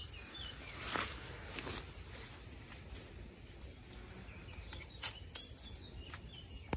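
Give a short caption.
Dry reed stems rustling and snapping as they are handled and cut with hand pruning shears: a few sharp clicks and cracks at irregular intervals.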